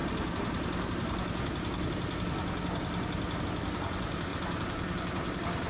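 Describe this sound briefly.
The concrete mixer's diesel engine runs steadily with an even knock.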